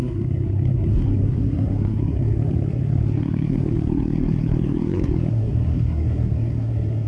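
Yamaha Scorpio 225's single-cylinder four-stroke engine running at a steady cruise through an aftermarket exhaust, a low, even exhaust note with no change in revs.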